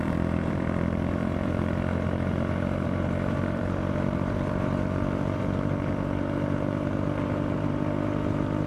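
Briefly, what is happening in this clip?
Royal Enfield Meteor 350's single-cylinder engine pulling under hard acceleration at highway speed, with wind rush on the rider's chest-mounted microphone.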